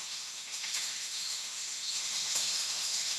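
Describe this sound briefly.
Hot oil sizzling steadily in a kadhai with cumin seeds and ginger paste just added, with a few light clicks of a utensil against the pan.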